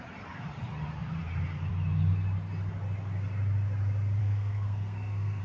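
Low, steady engine drone from an approaching Metrolink Arrow Stadler FLIRT diesel multiple unit. It comes in about a second in and grows louder as the train nears.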